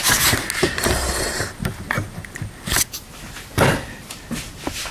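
Colored pencil scratching marks across the spines of a stack of paper signatures, then small handling clicks and two sharp knocks as tools are set down on a cutting mat, the second knock the loudest.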